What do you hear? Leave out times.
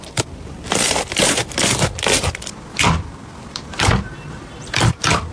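Slime squeezed and pressed by hand, giving rapid crackling clicks and pops.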